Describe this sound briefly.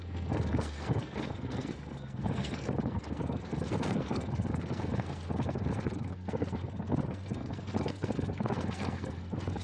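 A 4x4 vehicle's engine running steadily while it drives over a rough dirt track, with frequent knocks and rattles from the vehicle jolting over bumps. Wind buffets the microphone.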